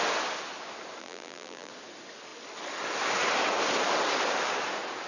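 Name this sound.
waves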